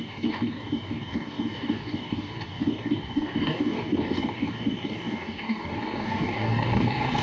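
Mitsubishi Fuso light truck's diesel engine running at low revs with an even pulsing beat, growing louder near the end as the truck draws closer.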